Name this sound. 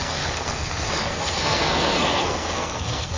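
matches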